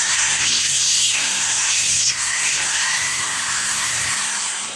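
Vacuum cleaner running steadily, its hose hoovering soap build-up out of the base of a washing machine. The vacuum is switched off about four seconds in and runs down, followed by a single knock.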